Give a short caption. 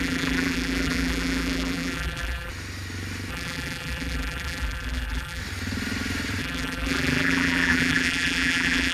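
Single-cylinder four-stroke ATV engine running at riding speed on a trail, easing off and picking up again a few times.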